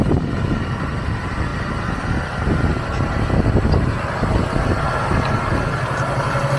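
Massey Ferguson 7718 S tractor's six-cylinder diesel engine running under load while ploughing, passing close by. About four and a half seconds in its note turns steady and clearer.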